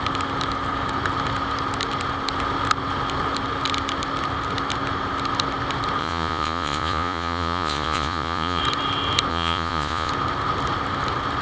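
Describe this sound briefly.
Benelli TNT25's single-cylinder engine held at a steady highway cruise of about 130 km/h, under heavy wind rush on the microphone and tyre noise on a wet road; its pitch stays constant throughout.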